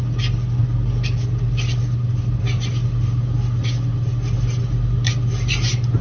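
Felt-tip pen scratching on paper in short, faint strokes as capital letters are written one after another, over a low steady hum.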